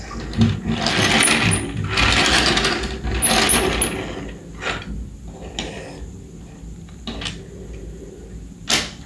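Small plastic transforming toy car (Silverlit Poli Robocar mini transformer) being handled and transformed: a run of rapid clicking and rattling of its plastic parts for about three seconds, then a few single clicks as parts snap into place.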